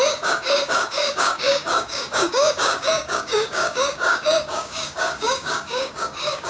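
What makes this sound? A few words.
breathing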